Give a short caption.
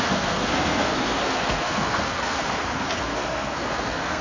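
Remote-controlled rescue buoy racing off across the water towing a person: a steady rush of churned water and spray that slowly fades as it pulls away.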